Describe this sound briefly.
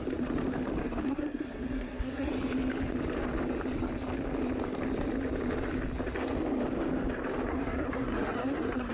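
Mountain bike descending a loose, rocky dirt trail: a steady rush of wind on the mounted camera's microphone mixed with tyre and bike rattle over gravel, with a constant low hum underneath.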